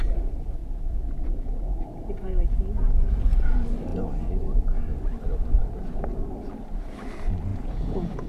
neoscenes: at the top of Greys
Colorado, USA, 11 September 2011, ~14:00